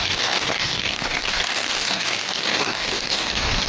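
Mountain bike rolling over a gravel and dirt trail: a steady crackling rush of tyres on loose gravel, dense with small clicks and rattles.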